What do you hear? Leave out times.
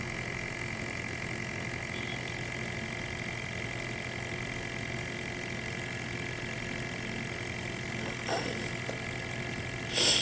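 Riken FI-21 gas analyzer's small internal sampling pump running with a steady hum, drawing gas from the vaporizer while the reading settles.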